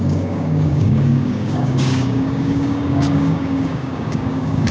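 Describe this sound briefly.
Recycling truck's engine running steadily, a deep hum whose pitch shifts a little. A few light clicks sound over it.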